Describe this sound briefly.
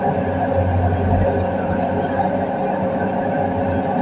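Komatsu hydraulic excavator's diesel engine running steadily with the boom working, heard from inside the operator's cab.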